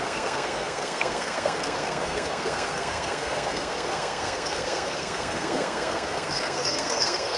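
Creek water running steadily, with a few short high chirps near the end.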